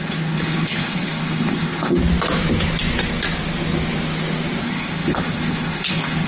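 About half a dozen sharp metallic clicks and clinks of a torque wrench and socket working the cylinder hold-down nuts on a Lycoming O-320 engine, spread out over a steady low hum.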